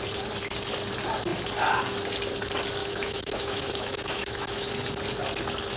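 Two whole vinegar-marinated milkfish (daing na bangus) frying in hot canola oil in a wok, giving a steady sizzle.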